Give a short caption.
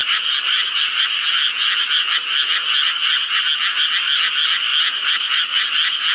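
A large chorus of frogs croaking together, a dense, steady stream of rapid, overlapping high-pitched calls with no pause.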